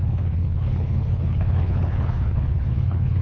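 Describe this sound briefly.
Motorcycle engine running steadily at cruising speed, with wind rushing over the microphone.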